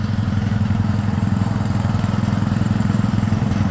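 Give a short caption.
Lawn mower engine running steadily with a low hum.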